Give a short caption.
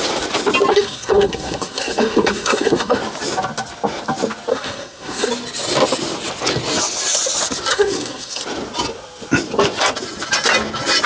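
A long flexible tape measure being fed around a bandsaw's wheels by hand: rubbing and sliding of the tape against the wheels and frame.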